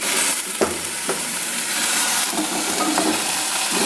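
Cut tomato pieces hitting hot mustard oil in a frying pan with onions and ginger-garlic paste: a sudden loud sizzle about a quarter second in that settles into steady frying, with a couple of knocks from the spatula stirring the pan.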